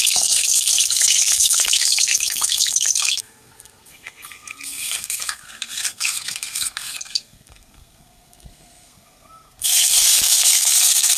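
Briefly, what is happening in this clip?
Fish frying in hot oil in an iron kadai, a steady sizzle.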